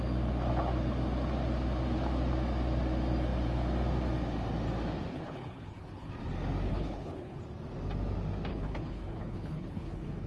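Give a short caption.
JCB 3DX backhoe loader's diesel engine running while the machine works. Its note steps up and down several times as the throttle changes.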